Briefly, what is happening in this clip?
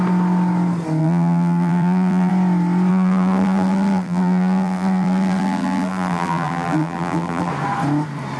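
Toyota AE86 Corolla's swapped-in Beams 3S-GE four-cylinder engine held at high revs while drifting, heard from inside the cabin, its pitch dipping briefly several times as the throttle is lifted and picked up again.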